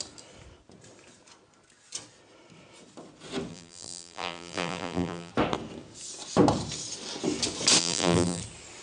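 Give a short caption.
Irregular knocks, scrapes and rattles from handling a metal drywall T-square and a tape measure against propped-up drywall sheets while a sheet is measured and marked.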